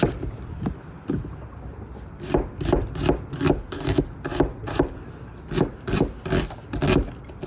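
Chef's knife dicing an onion on a wooden cutting board: about fifteen sharp knocks of the blade on the board, roughly two a second, with a short pause about a second in.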